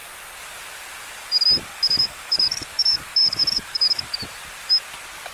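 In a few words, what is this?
animal call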